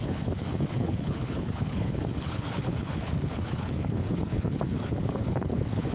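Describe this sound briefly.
Wind buffeting the phone's microphone, a loud, uneven rumble that flutters in gusts.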